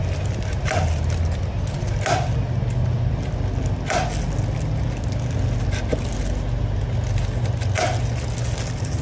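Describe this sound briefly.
A cleaver chopping peeled sugarcane into small pieces on a chopping board.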